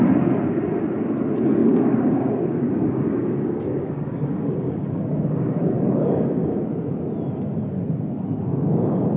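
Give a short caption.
Jet noise from a Blue Angels F/A-18 Hornet moving away after its pass.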